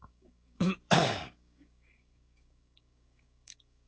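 A man clears his throat with two short, rough coughs about a second in, the second louder, close to a handheld microphone.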